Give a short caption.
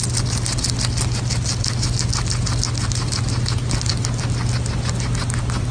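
Guinea pig chewing a lettuce leaf.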